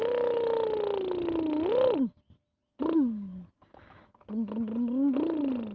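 A person making engine noises with the voice for a toy bulldozer. A long held drone of about two seconds is followed by a short falling one, then a wavering, pulsing hum near the end.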